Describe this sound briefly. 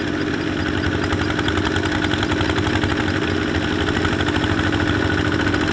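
Single-cylinder diesel engines of Kubota RT140 power tillers chugging steadily under load as they haul rice sacks through mud.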